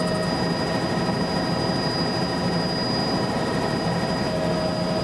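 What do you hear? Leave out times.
Small helicopter's engine and rotor heard from inside the cockpit, running steadily through take-off and climb-out, with several steady whining tones over the rotor noise.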